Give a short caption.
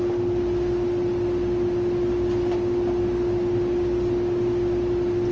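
A steady single tone that holds one pitch and one level without wavering, over faint room noise.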